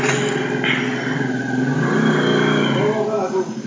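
A motor engine running steadily, its pitch shifting slightly about halfway through.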